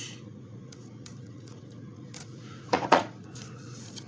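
A steel bolt adapter from a slide hammer puller set clinking against the other metal parts in its plastic case: two sharp clinks close together about three seconds in, with a short paper rustle at the start.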